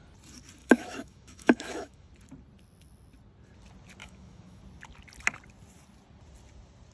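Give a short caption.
Food preparation.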